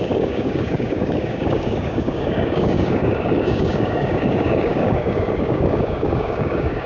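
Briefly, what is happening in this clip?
Onewheel electric board rolling fast downhill on pavement: steady wind rushing over the handheld phone's microphone mixed with the board's hub-motor hum and tyre noise, with a faint steady whine.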